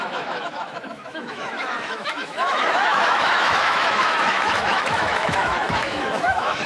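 Studio audience laughing, the laughter swelling louder about two and a half seconds in and carrying on.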